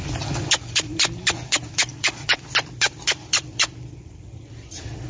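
A rapid, even series of about a dozen sharp clicks, about four a second, lasting about three seconds.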